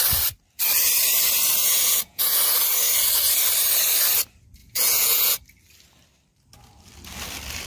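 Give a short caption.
Aerosol can of mass airflow sensor cleaner spraying onto the sensor's screen in a series of hissing bursts.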